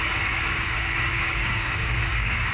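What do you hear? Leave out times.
Derbi X-treme 50cc two-stroke motorcycle running at a steady cruise on the road, with wind rushing over the microphone.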